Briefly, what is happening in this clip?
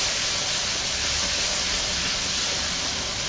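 Onion-and-spice masala sizzling in a wok as it is stirred with a wooden spatula, with an occasional knock of the spatula against the pan.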